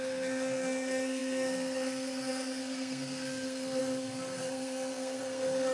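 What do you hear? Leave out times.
CNC router spindle running at a steady speed, set to 10,000 RPM, while a 1/8-inch two-flute flat end mill rough-carves white pine. It is a steady whine over a rushing cutting noise.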